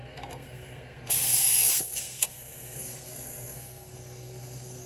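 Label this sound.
air hose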